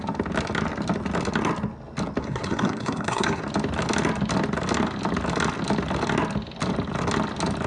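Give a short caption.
The winding crank of a The Crown gramophone with a Thorens two-spring clockwork motor is turned to wind the springs.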